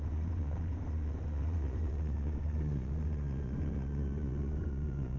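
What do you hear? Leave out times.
A 2008 Kawasaki Z750's inline-four engine running while riding, its pitch climbing as it accelerates several times and falling as it eases off.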